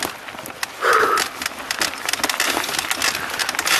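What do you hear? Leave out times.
Mountain bike rolling down a dirt trail: tyres crackling over dirt and gravel with the bike rattling over the bumps.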